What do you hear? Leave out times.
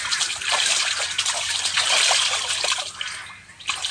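Domestic geese bathing in a small cement pool: water splashing and sloshing unevenly as they dip and flap, swelling and easing.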